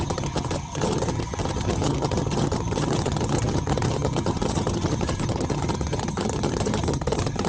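Dense barrage of aerial firework shells bursting in rapid succession: many bangs running together into a continuous loud din, with crackling.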